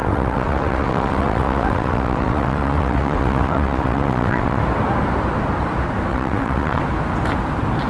Cedar Creek Park, Parkway Boulevard, Allentown, PA, USA - A horde of geese in Lake Muhlenberg
I stumbled across a giant gathering of geese and they were pretty talkative. I got the mic as close as I could to the geese without disturbing them - no geese were harmed in the making of this recording!